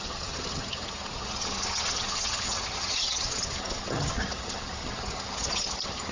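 Cassava fritters (bánh cay) deep-frying in a pot of oil at medium heat: a steady sizzle and crackle of bubbling oil. There are a few louder spatters and a short soft thump a little after four seconds in.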